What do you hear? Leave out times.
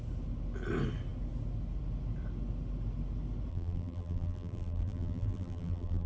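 Car driving at a steady pace, heard from inside the cabin.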